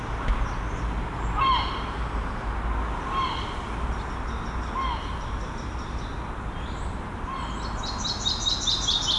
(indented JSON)
{
  "title": "Klaipėda, Lithuania, at school - laipėda, Lithuania, at school",
  "date": "2021-07-02 17:20:00",
  "description": "The soundscape at Zaliakalnis school. A pair of drunkards...",
  "latitude": "55.70",
  "longitude": "21.14",
  "altitude": "9",
  "timezone": "Europe/Vilnius"
}